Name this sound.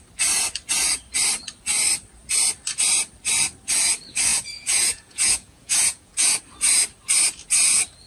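spray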